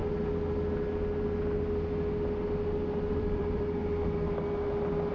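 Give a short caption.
Takeuchi excavator running under load, heard from the cab, as it swings and carries a concrete flare end section hung on chains from the bucket.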